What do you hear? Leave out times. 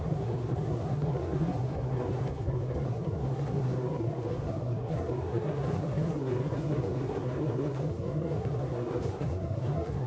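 Loud, steady rumble of a mine train running through an underground tunnel, heard from inside the car.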